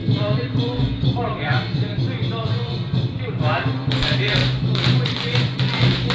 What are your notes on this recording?
Walking in the alley, Next to the temple, Pilgrimage group, firecracker